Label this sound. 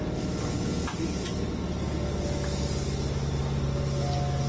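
electric train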